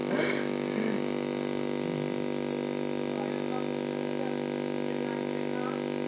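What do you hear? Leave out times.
A computer's speakers stuck on one loud, steady, unchanging buzz: the audio has frozen on a Windows blue-screen crash, looping a tiny fragment of the Dolby 7.1 trailer that was playing.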